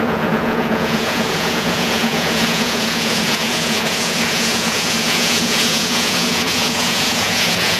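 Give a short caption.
Triple-headed JNR steam locomotives working a freight train, with a continuous rush of steam and exhaust hiss.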